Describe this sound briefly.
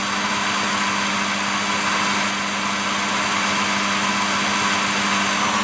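Machine tool's variable-speed electric motor and belt-driven spindle running steadily with a high whine at about 1,200 rpm.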